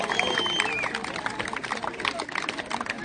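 Crowd clapping, a dense, even patter of many hands, with children's voices and calls over it.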